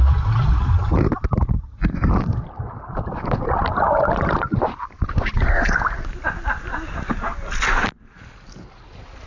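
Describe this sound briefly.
Pool water sloshing and splashing against a camera held at the water surface, with a heavy low rumble of water buffeting the microphone and sharp splashes.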